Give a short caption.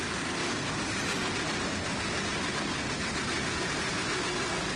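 Canadian National mixed freight train's tank cars and covered hoppers rolling past close by: a loud, steady rumble and clatter of steel wheels on the rails.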